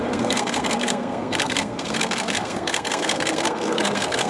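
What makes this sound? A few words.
camera shutter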